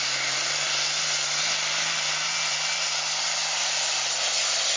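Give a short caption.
Diesel pulling tractor running flat out under load as it pulls the weight-transfer sled down the track.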